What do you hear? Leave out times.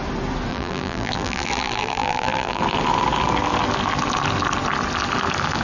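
Green matcha poured from a pitcher into a ceramic cup, a steady splashing, bubbling stream.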